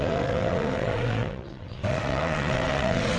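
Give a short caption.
Small gasoline engines of lawn-care equipment running at a steady speed.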